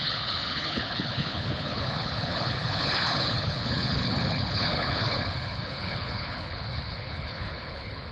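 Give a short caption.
Jet noise from an Airbus A320's two CFM56 turbofans at takeoff thrust during the takeoff roll.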